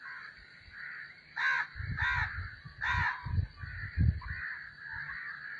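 Black francolin calling: a run of short call notes, the three loudest coming in quick succession about two seconds in, with a few low thumps beneath them.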